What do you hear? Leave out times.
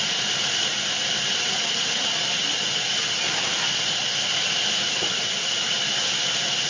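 Sawmill band saw running steadily: a constant hiss with a high, steady whine.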